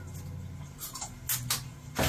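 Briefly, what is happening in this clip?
Teeth being brushed with a manual toothbrush, a faint scrubbing. A few small clicks and knocks come through.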